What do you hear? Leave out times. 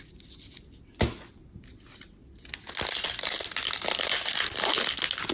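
Two light clicks.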